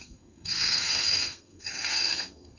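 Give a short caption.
Tip of a small metal trowel scraping lines into coarse sand.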